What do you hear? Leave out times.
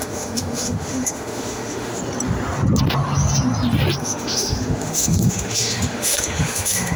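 Handling noise from a phone being carried while walking through dry undergrowth: irregular muffled thumps and rubbing, with twigs and dead leaves crackling underfoot.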